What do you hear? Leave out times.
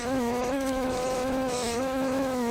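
Honeybees buzzing en masse.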